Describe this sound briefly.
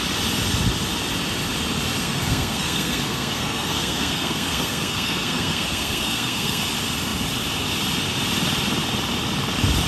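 Airbus EC135 twin-turbine helicopter running on the ground with its rotor turning: a steady turbine whine over rotor and engine noise.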